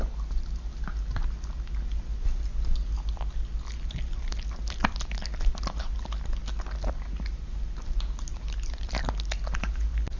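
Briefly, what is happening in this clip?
A small poodle chewing and biting food, with irregular wet crunches and clicks of its teeth, over a steady low hum.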